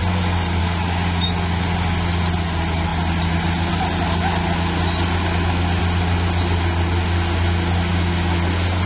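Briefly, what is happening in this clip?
A bulldozer's diesel engine running steadily.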